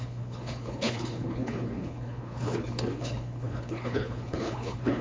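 Metal spoon stirring and clinking against a heavy black soup bowl: scattered light clicks and scrapes, over a steady low hum.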